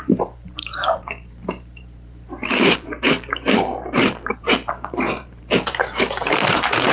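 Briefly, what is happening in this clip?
Close-miked chewing and crunching of puffy layered potato chips, in spurts of sharp crackly crunches.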